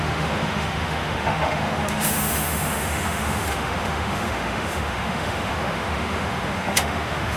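Steady low engine hum, with a brief high hiss about two seconds in and a single sharp click near the end.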